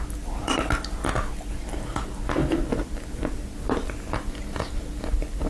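A piece of dense, dry edible clay (the 'Ryzhik' or 'Podsolnukh' variety) is bitten off with a sharp crack just after the start, then crunched and chewed with irregular small clicks.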